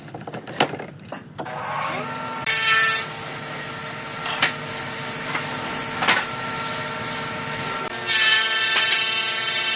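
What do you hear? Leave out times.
Wooden parts knocking as a folding table is handled.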